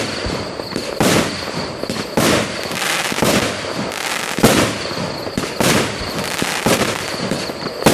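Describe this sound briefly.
KS1118 fireworks cake firing.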